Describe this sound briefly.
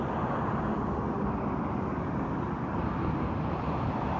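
Steady outdoor background rumble.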